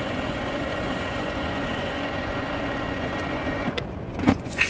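Metal lathe running with a steady whine from its drive, switched off about four seconds in with a click. A few clicks and short hissing bursts follow near the end.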